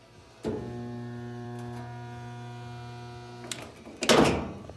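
Portable resistance spot welder humming steadily for about three seconds as its tongs fuse the steel quarter panel to the unibody: a fusion weld with no wire or gas. A loud clunk follows about a second after the hum stops.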